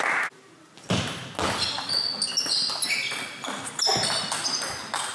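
Table tennis ball clicking off the rackets and the table in quick succession during a rally, a few hits a second, after a brief dropout of the sound near the start.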